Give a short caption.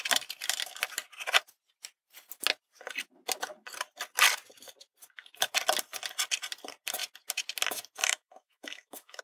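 Metal tweezers and a soldering iron tip tapping and scraping against a small circuit board and a wooden tabletop while tiny surface-mount resistors are placed and soldered: irregular clusters of light clicks and scratches.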